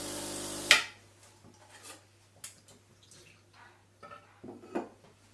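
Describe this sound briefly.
Gaggia Classic Pro steam wand purging.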